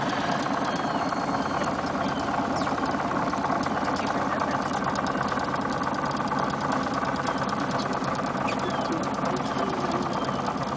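Boat engine running steadily at low speed, a constant even hum.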